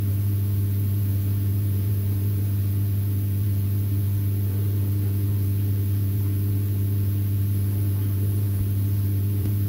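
Aquarium equipment running with a steady electrical hum: one strong low tone with several fainter, higher tones above it, unchanging throughout.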